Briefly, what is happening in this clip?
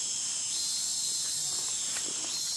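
Insects buzzing in a steady, high, continuous chorus.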